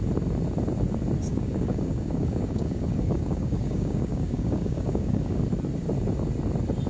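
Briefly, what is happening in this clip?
Steady low rumble inside a car's cabin while it waits in traffic: the engine idling.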